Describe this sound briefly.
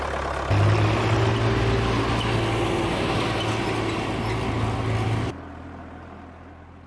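Diesel tractor engine running steadily with a low hum.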